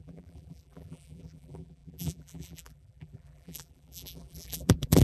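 Handling noise under a car's dashboard: faint scrapes and clicks, a sharper click a little after two seconds, then a louder rough scuffing rub near the end.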